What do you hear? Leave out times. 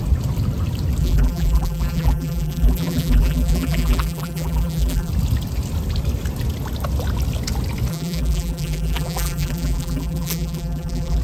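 Small fountain jet in a lily-pad pond, its spray falling back onto the water in a steady splashing trickle, over a low rumble.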